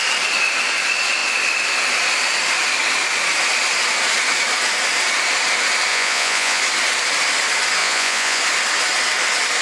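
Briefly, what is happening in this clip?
Handheld silver ice fountain firework burning with a steady hiss of spraying sparks.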